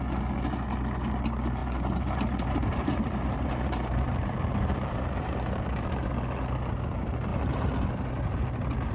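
Doosan DX85R-3 mini excavator's Yanmar diesel running steadily as the machine tracks over dirt on its rubber tracks, with a few faint clanks.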